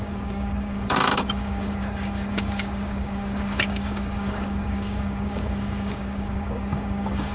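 Opel Kadett C 2.0 E's fuel-injected four-cylinder engine idling at a standstill, a steady low hum and rumble. A loud clunk comes about a second in, followed by a few lighter clicks.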